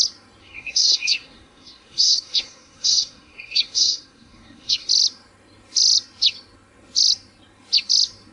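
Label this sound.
animal chirp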